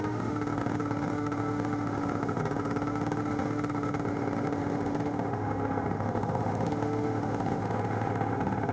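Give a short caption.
Chrysler two-stroke racing outboard with open stacked exhausts being test fired, running steadily.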